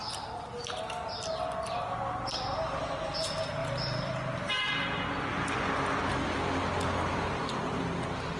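A vehicle horn toots briefly about halfway through, then the noise of a passing vehicle swells and fades. Small mouth clicks and smacks of eating fried chicken wings are scattered throughout.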